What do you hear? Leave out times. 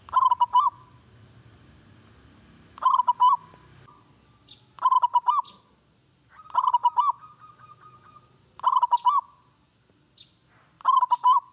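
Zebra dove (perkutut) singing.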